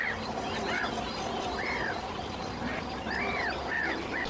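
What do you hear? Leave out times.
Birds calling in the open.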